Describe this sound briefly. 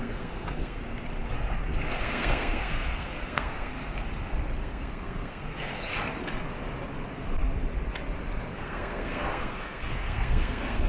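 Wind buffeting the microphone with a steady low rumble.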